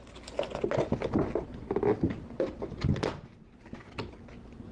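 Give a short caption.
Clear plastic clamshell container crackling and clicking as it is handled and its lid pried open.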